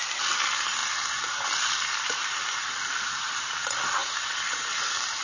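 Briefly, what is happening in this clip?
Chunks of skin-on pork frying in a hot wok.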